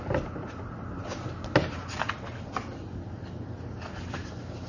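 Soft rustling and a few faint taps from the pages of a picture book being handled, over a low steady room hum.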